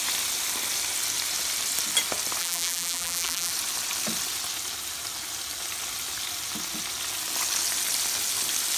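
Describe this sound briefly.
Green peppers, eggplant slices and tomato rounds frying in hot oil in a pan: a steady sizzling hiss with scattered small pops.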